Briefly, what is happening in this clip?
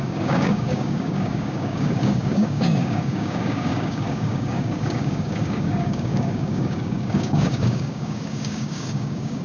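Car engine and road noise heard from inside the cabin while driving.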